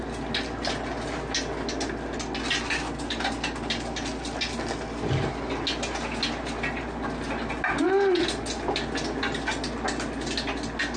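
Hot cooking oil in a small pot crackling and popping, with scattered irregular pops. About seven and a half seconds in, a person makes one short hummed vocal sound that rises and falls in pitch.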